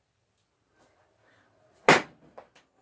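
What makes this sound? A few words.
balloon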